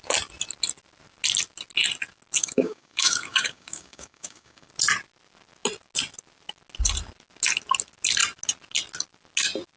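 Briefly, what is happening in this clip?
Close-up chewing of soft, syrup-soaked gulab jamun: a steady run of short, wet mouth clicks and smacks.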